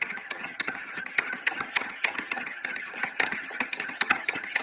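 A teaspoon clinking against the inside of a ceramic mug as a hot drink is stirred: a steady run of quick clinks, several a second.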